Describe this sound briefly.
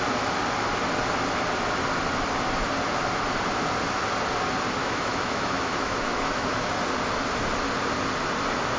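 Steady rushing noise from a car's wheels and a rolling-road dyno's rollers coasting down after a full-throttle power run, clutch engaged.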